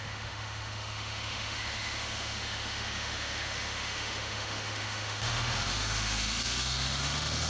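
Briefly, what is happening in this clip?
Diesel engine of a car-carrier semi truck running steadily.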